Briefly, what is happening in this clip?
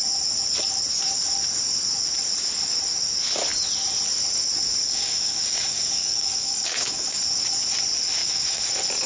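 Forest insects in a steady, high-pitched chorus. A few short falling whistles and a couple of faint clicks come and go over it.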